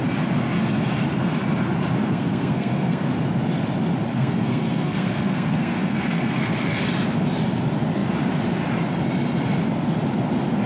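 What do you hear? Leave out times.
Freight train crossing a steel truss railway bridge: a steady low rumble.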